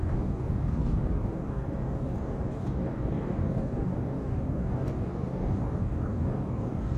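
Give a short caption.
Steady low outdoor rumble, with faint voices now and then.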